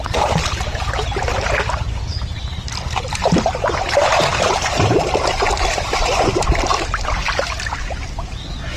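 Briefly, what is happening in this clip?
Shallow muddy water splashing and sloshing in irregular bursts as a person moves and gropes through it on hands and body.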